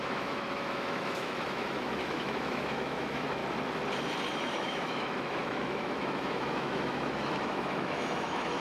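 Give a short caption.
A 5-ton tracked all-terrain vehicle driving steadily, its engine running and its tracks clattering, with a high squeal now and then.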